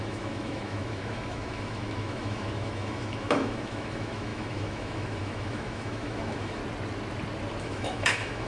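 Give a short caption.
Chicken and vegetables cooking in sauce in a wok, giving a steady sizzle and bubble. A wooden spoon knocks against the pan a few times.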